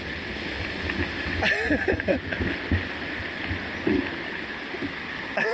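Mountain bike rolling over a dirt and rock trail: a steady rumble of tyres with short knocks and rattles from bumps. A voice calls out briefly about two seconds in and again near the end.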